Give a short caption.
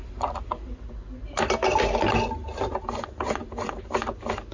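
Irregular clicks, taps and scrapes as the plastic bottom cover of a mechanical Janome sewing machine is put back on and its screws are driven in with a screwdriver, metal tip on screw heads.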